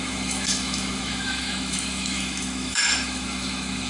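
Light handling of a metal spoon and filling, then one sharp clink of the metal spoon against the ceramic bowl about three seconds in, over a steady low hum.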